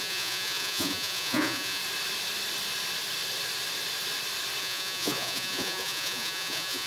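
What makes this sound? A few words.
soap foam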